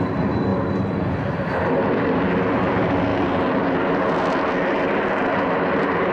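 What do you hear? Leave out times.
F-22 Raptor's two afterburning turbofan engines running at full power in afterburner during takeoff and a steep climb: loud continuous jet noise.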